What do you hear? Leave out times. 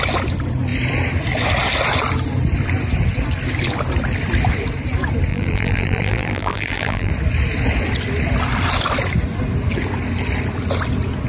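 Wind rumbling on the microphone over gentle water lapping at a sandy shore, with scattered soft splashes.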